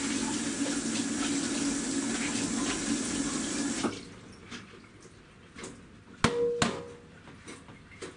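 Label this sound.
water tap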